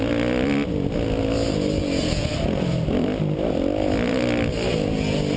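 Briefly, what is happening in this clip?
Motocross bike engine revving hard, its pitch rising and falling again and again as the rider accelerates, shifts and backs off through the track's corners and bumps, heard close up from an onboard camera.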